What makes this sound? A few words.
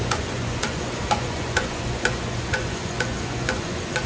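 ticking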